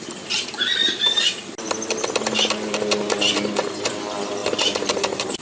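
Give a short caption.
A knife chopping on a wooden cutting board: many sharp strikes.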